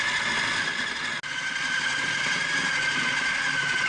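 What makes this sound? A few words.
food processor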